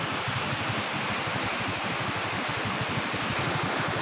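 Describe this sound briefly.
Water pouring through a dam's open sluice gates and rushing over the concrete apron into the canal below: a steady, unbroken rush of falling water.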